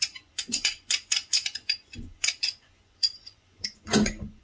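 Metal spoon stirring a thin liquid dressing in a glass bowl, clinking against the glass in quick, uneven taps, with a louder knock about four seconds in.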